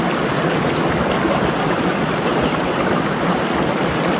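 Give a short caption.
Shallow rocky stream flowing over and between boulders: a faint, steady rush of water with no change.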